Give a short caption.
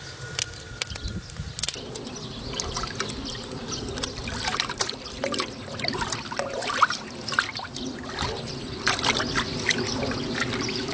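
Water sloshing, splashing and pouring in a large cast-iron cauldron as it is scooped and stirred with a bowl, with scattered clicks throughout.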